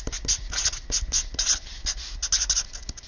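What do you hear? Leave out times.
Writing on a surface.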